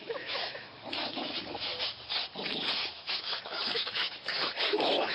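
Dog breathing hard in quick rasping pants, about four a second, while tugging and tussling in play, with a few brief whines among them.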